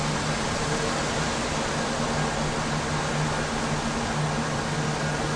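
Steady wind rushing on the microphone, with a faint low hum that comes and goes underneath.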